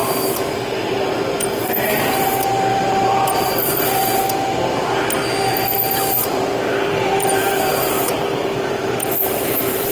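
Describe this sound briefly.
Hot-air plastic welding gun's blower running, a steady hum with a hiss of air from the nozzle.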